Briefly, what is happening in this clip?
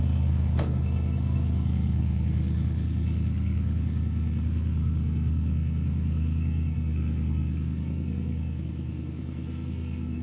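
Hot rod engine in a 1926 Ford Model T truck idling steadily, with a low even rumble.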